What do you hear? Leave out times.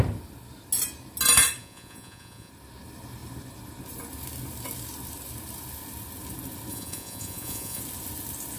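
A few sharp knocks of a spoon against metal dishes.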